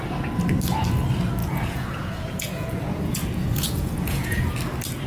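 Close-miked eating by hand: fingers squishing and mixing rice on a plate, and wet chewing with many short sharp mouth clicks and smacks. A steady low hum runs underneath.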